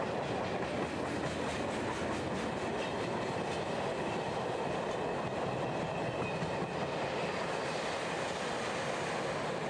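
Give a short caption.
Long freight train of box wagons and tank cars rolling past at close range, its wheels running along the track. It is loud and steady.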